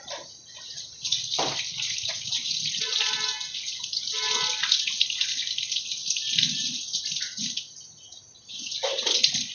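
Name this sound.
water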